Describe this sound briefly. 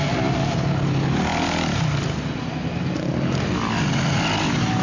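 Several motocross bikes racing on a dirt track, their engines revving up and down, the pitch rising and falling continually as they accelerate and back off.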